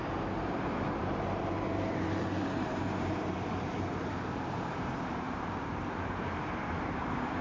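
Street traffic: a bus drives past close by, its engine humming under a steady rush of tyre and engine noise from the passing cars.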